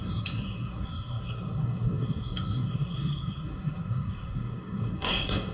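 A bow shot about four and a half seconds in. The sharp snap of the string on release is followed about a quarter of a second later by a second, smaller impact: the arrow striking the 3D foam target. Faint bird chirps come beforehand.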